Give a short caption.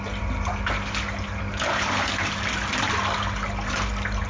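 Shallow pond water splashing and sloshing as a long-handled scoop is pushed and lifted through it and feet move in the water, with a few sharper splashes.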